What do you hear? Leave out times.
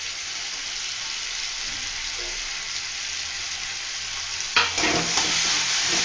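Onion, tomato and freshly added green chillies sizzling in hot oil in a metal kadai.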